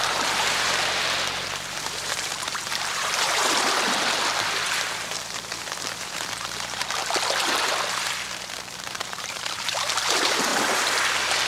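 Small waves washing up a pebble beach and draining back through the shingle: a hiss that swells and fades about every four seconds.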